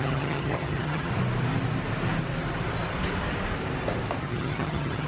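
Steady low rumble of motor traffic, with a few faint knocks scattered through it.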